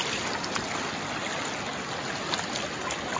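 River water lapping and running over the rocks at the edge, with a few light splashes from wading in the shallows.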